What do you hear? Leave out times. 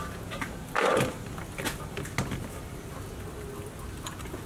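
Fresh asparagus spears being snapped by hand over a steel bowl.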